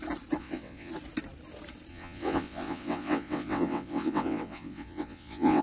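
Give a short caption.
A metal ladle scraping and clinking against a metal cooking pot as frying onions and spice paste are stirred in oil, with a steady sizzle underneath.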